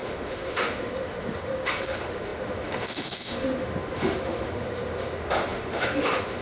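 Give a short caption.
Scattered clicks and scuffs from a teacup Chihuahua and an American Eskimo dog playing on a parquet floor and rug.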